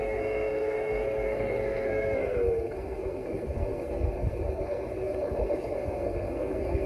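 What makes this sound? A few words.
model locomotive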